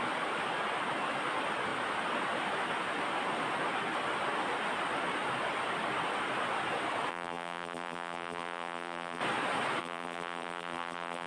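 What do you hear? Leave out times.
A loud, steady rushing noise that never changes or breaks, with no distinct clicks or tones in it.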